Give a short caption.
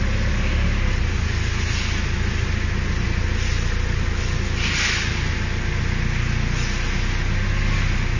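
Forklift engine running steadily while it lifts and carries a heavy bale.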